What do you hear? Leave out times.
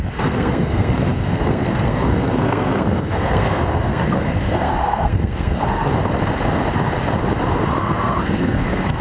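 Rushing air buffeting a skydiver's camera microphone: a loud, steady wind roar with no break.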